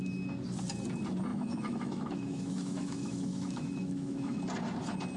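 Case 250D excavator's diesel engine and hydraulics working steadily under load, heard from inside the cab, with bursts of clatter from dirt and stones in the bucket about half a second in and again near the end. A short high beep repeats about every three-quarters of a second.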